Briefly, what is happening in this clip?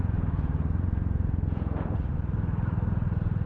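Motorcycle engine running steadily under way, a low rumble throughout.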